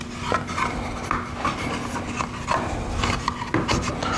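Small clicks and scrapes as parts are handled and fitted in a Remington 1100 shotgun's forend, with sharper clicks about one and two and a half seconds in.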